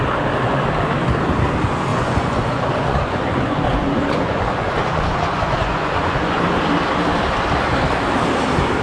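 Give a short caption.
Lionel model train running around its track: a steady rolling rumble of metal wheels on the rails with a low motor hum, heard close up from on board the passenger cars.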